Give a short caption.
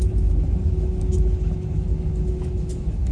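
Jet airliner rolling on the ground after landing, heard from inside the cabin: a loud, steady low rumble with a constant hum over it.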